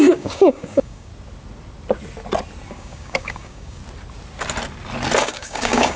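Metal links of a mayor's chain of office clinking as it is handled in its box: a few scattered clicks at first, then a dense jangling run in the last couple of seconds as the chain is lifted out.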